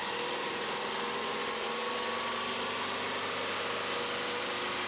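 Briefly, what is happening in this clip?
Subaru Legacy's EJ25 2.5-litre flat-four engine idling steadily.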